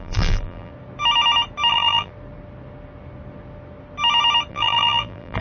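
A telephone ringing in a double-ring pattern, two short rings then a pause, heard twice. A thump comes before the ringing, and a click follows just before the end.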